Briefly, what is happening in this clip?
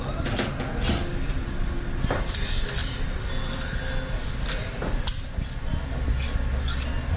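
Fish shears snipping through a John Dory's spiny fins on a stainless-steel counter: a scatter of sharp, irregular clicks and knocks of metal on steel, over a steady low hum.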